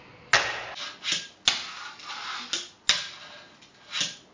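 A fingerboard performing tricks on a hard stone tabletop: about seven sharp clacks as the small deck pops and lands, with a faint rolling of its tiny wheels between some of them.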